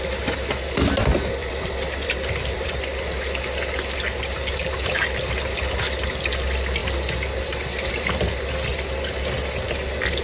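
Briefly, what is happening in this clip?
Kitchen faucet running steadily into a stainless sink while dishes are washed by hand under the stream. A few sharp knocks of dishware sound through it.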